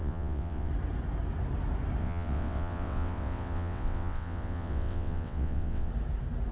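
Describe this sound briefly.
Classic car engine running as the car cruises in traffic, heard from inside the car: a steady low rumble with road and wind noise.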